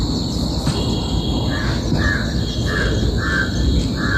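A crow cawing repeatedly, about two caws a second, starting around one and a half seconds in, over a steady high-pitched insect drone.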